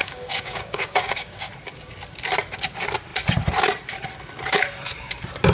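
Scissors snipping through decorative paper to trim the excess off the end of a cardboard paper towel roll: a series of short, irregular snips.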